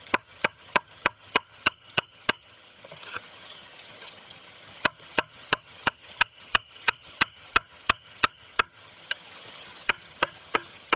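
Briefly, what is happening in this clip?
Wooden club striking a chisel to hollow out a log.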